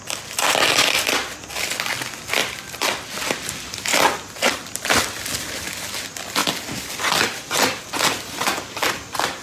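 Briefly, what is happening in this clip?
Black plastic parcel wrapping being cut and torn off a cardboard box: a run of sharp crinkles and crackles.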